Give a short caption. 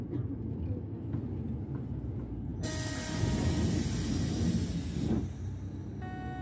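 City bus engine running, heard from inside the bus.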